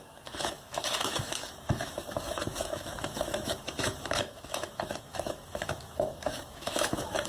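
Wooden spoon stirring a thick cream and condensed-milk mixture in a plastic tub, scraping and knocking against the sides in quick, irregular strokes.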